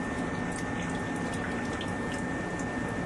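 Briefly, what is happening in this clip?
Water dripping and trickling in a basement sump pit around a submersible sump pump: scattered irregular drips over a steady hum.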